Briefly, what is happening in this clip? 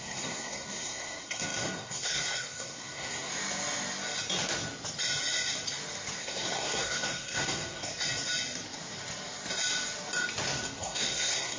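Automatic wine-bottle labelling machine running: a steady hiss under many irregular clinks and knocks of glass bottles jostling along its steel conveyor.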